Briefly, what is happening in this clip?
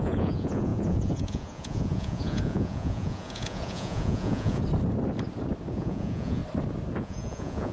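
Wind buffeting the camera microphone outdoors, a loud low rumbling noise that swells and dips unevenly throughout.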